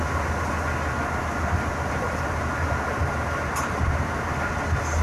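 Patoz threshing machine running steadily while harvested crop is fed into it: a loud mechanical din over a low rumble that swells in uneven thumps, with a faint steady whine higher up.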